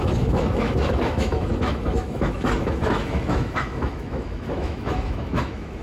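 Hiroshima Electric Railway 800-series tram rolling past close by, its wheels clacking repeatedly over the station's points and rail joints above a low running rumble. The clacks thin out and fade as the tram moves away over the last couple of seconds.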